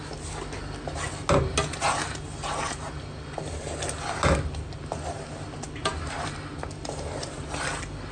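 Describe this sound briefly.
Wooden spatula stirring thick dal in a nonstick frying pan: soft scraping and rubbing against the pan, with a few sharper knocks on the pan.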